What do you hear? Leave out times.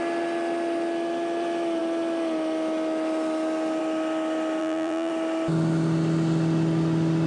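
Tecnam P2010 light aircraft's piston engine and propeller droning steadily in flight, heard from inside the cabin.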